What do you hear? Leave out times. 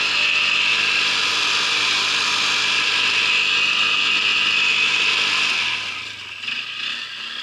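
ATV engine revving hard and held at high revs while the quad spins doughnuts in the snow.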